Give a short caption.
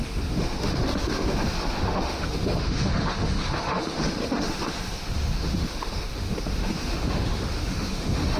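Wind buffeting the camera microphone as a mountain bike rolls fast down a dirt forest trail, with tyres rumbling on the ground.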